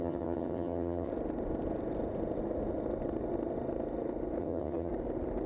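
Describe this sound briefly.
A motor vehicle travelling along a highway: steady engine and tyre-on-road noise, with the engine pitch slowly rising and falling.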